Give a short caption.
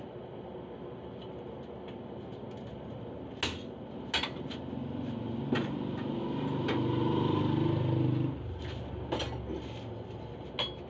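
Hammer blows on a red-hot steel blade on an anvil during hand forging.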